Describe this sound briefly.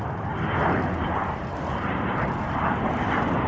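The twin General Electric J79 turbojets of an F-4EJ Kai Phantom on a slow pass with its landing gear down.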